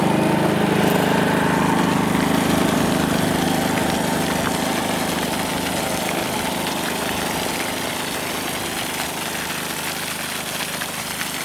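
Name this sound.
motor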